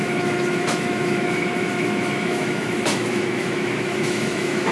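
Automatic car wash machinery running through its foam cycle: a steady hum with a constant rush of noise, and two brief clicks, about a second in and about three seconds in.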